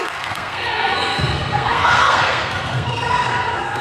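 Volleyball rally sounds in a gymnasium: thuds of the ball and players' feet on the hardwood court over steady crowd chatter.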